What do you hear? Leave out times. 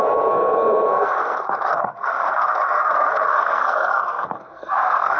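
Electric drive motors and gearbox of a 1/16-scale toy RC rock crawler whirring in bursts as the throttle is worked.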